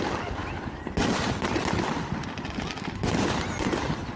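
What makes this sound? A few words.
fireworks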